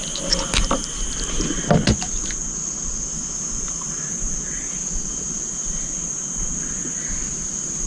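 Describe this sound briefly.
Insects shrilling in a steady high-pitched drone.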